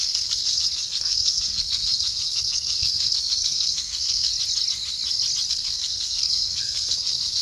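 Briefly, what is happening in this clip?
Night chorus of crickets trilling steadily in a high, pulsing drone, with short chirps scattered through it.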